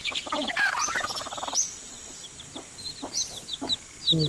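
Baby chicks peeping: short, high-pitched peeps that come thick and fast in the second half, with one lower-pitched cluck near the end.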